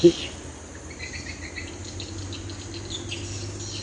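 Insects chirping steadily in a fast, pulsing trill, with a brief voice at the very start.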